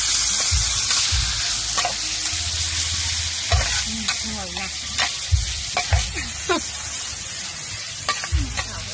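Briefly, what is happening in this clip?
Sauce poured into a hot wok of frying lemongrass sizzles.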